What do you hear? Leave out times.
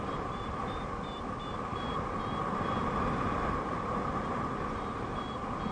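Airflow rushing over the camera microphone during paraglider flight, rising and falling gently. Over it a paragliding variometer gives faint, high, short beeps in groups.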